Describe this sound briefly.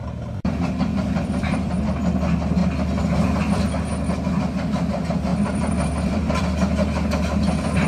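JCB JS130 tracked excavator's diesel engine running under load while the machine travels on its steel tracks, with a steady drone and frequent clanks and short high squeaks from the tracks.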